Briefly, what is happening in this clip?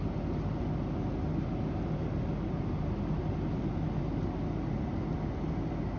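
Steady cabin noise inside a Boeing 747-400: an even low rumble with a rush of air that does not change.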